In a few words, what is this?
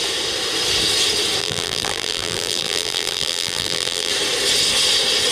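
steam locomotive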